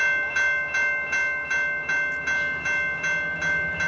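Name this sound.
locomotive bell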